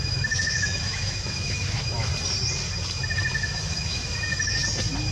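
Outdoor ambience: a bird's short high call repeating about every two seconds, with brief trills in between, over a thin steady insect drone and a low rumble.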